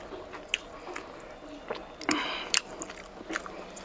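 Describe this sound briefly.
A person chewing and biting mutton meat off the bone.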